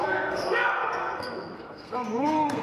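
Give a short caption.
A basketball bouncing on a gym floor during play, with players' voices throughout, in a large gym.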